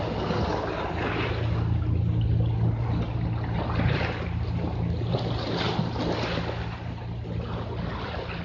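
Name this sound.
waves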